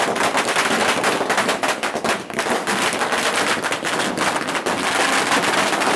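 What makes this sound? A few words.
firecrackers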